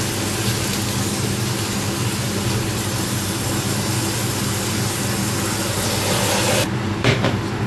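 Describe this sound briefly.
A knife chopping leeks on a wooden cutting board.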